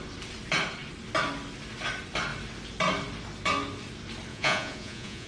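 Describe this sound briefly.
A metal utensil scrapes and knocks against a metal skillet as sausage pieces are stirred and turned, about ten irregular strokes, each with a short ring from the pan. A faint sizzle of frying sits under the strokes.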